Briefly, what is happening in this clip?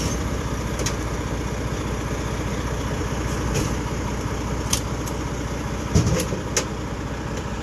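Engine of a parked fire truck idling, a steady low hum, with a few light clicks and taps now and then.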